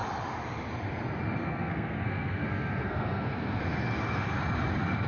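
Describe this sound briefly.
Southwest Boeing 737 jet engines passing overhead on the climb-out.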